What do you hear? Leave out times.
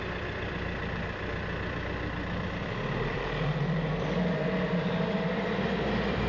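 Compact tractor engine running as the tractor moves up to a set of pallet forks.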